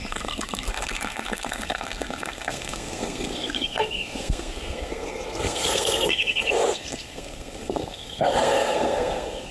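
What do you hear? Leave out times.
Several songbirds singing short trills and phrases of repeated notes.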